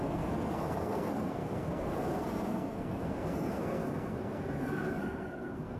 Railway Bridge, the train passing
recording made by Peter Cusack.
Prague, Czech Republic